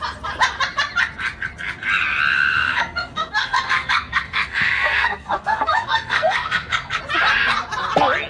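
People laughing hard in quick, repeated bursts, stopping abruptly near the end.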